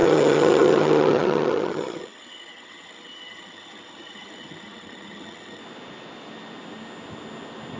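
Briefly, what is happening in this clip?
An Avanti West Coast express train passing through a station at speed.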